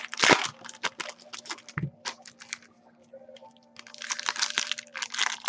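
Foil trading-card pack wrappers crinkling and tearing as packs are opened by hand, in crackly bursts near the start and again from about four seconds in, with a quieter pause between.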